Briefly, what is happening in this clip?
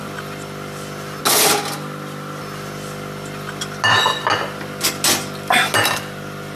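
Kitchen clicks and clatter from a stainless four-slice toaster and its toast, over a steady hum.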